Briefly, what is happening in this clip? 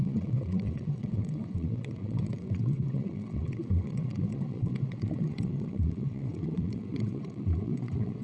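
Muffled underwater noise picked up by a camera recording below the surface: a low, fluctuating rumble of water moving around the camera, with many faint scattered clicks and a couple of louder swells.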